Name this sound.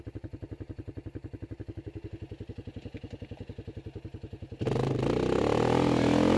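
engine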